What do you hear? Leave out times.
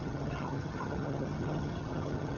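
Wind buffeting the microphone, making a continuous uneven low rumble.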